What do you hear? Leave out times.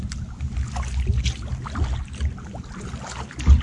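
Kayak paddling on calm water: paddle blades dipping and dripping, with scattered small splashes and a few low thumps.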